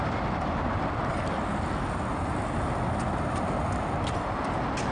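Steady outdoor city noise, a low hum of distant traffic. A couple of sharp clicks come near the end.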